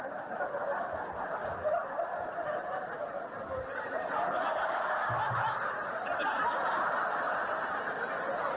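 A large audience laughing together in a continuous wash of laughter that swells again about four seconds in.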